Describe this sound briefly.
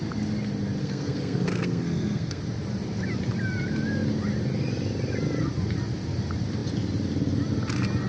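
Distant train rumble, a diesel locomotive approaching along the line, with the low rumble growing gradually louder. A few sharp clicks and some short bird-like chirps sound over it.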